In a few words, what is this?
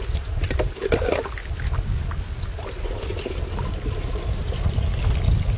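water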